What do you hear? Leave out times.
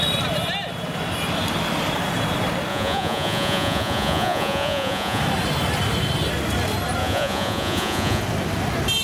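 Busy bus-station traffic: engines running and people's voices in the background.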